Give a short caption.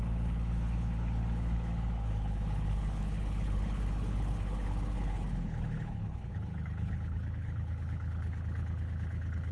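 Kubota L3400 compact tractor's three-cylinder diesel engine running steadily.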